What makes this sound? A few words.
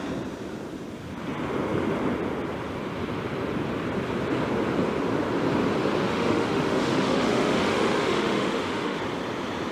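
sea waves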